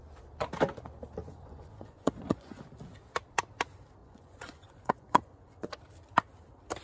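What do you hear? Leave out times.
Dry wooden sticks knocking and clacking together as they are handled and laid down on snow for a fire, a run of sharp irregular clacks.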